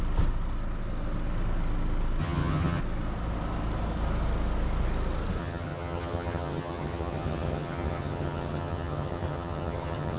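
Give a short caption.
Air-conditioner outdoor condensing unit running: a steady low compressor hum with the condenser fan's rush, heard close to the cabinet.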